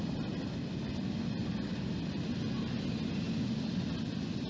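A train passing on the tracks, a steady loud rumble of wheels on rail.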